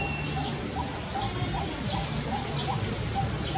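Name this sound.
bird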